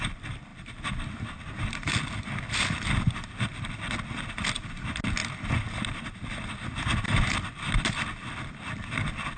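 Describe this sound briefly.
Wind buffeting an action camera's microphone as a skier descends through powder snow, with the skis hissing through the snow and a few sharp knocks.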